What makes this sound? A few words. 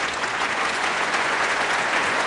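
applause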